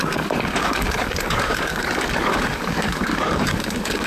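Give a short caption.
Mountain bike clattering down a rough dirt trail: a steady rush of tyre and wind noise broken by many sharp knocks and rattles.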